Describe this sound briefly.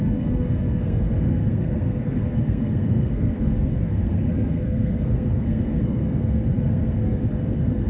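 Airliner's jet engines and rushing air heard inside the cabin during descent: a loud, steady drone with a few faint held tones in it.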